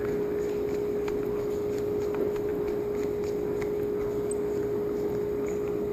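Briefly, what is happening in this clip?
A steady hum on one tone, with a few faint light ticks as a metal RC boat strut is handled and adjusted.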